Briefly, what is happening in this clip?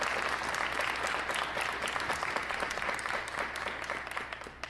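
Audience applauding.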